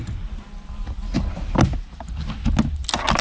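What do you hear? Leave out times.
Scattered knocks and clatter of gear being handled on a plastic fishing kayak, over a steady low rumble.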